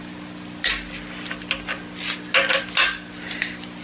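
Click-type torque wrench tightening a camshaft cap bolt in stages: a sharp click about half a second in, then a quick run of clicks and knocks near three seconds as the wrench reaches its set torque and breaks over.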